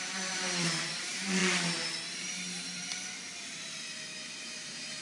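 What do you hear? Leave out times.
Axe 100 SS micro RC helicopter in flight.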